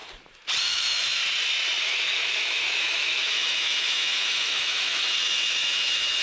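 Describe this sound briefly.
Power drill turning an ice auger, boring a hole through river ice: a steady motor whine over the grinding of the cutters.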